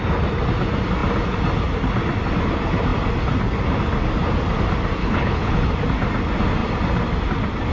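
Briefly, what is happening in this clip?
Electric suburban train running past close by.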